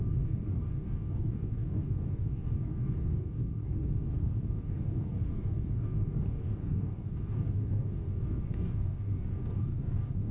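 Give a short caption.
Cabin noise of a Boeing 777-300ER on final approach and touchdown: a steady low rumble of its GE90 engines and rushing air, with a faint steady whine above it. The touchdown is soft and makes no distinct thump, and the rumble stays even as the spoilers come up on the runway.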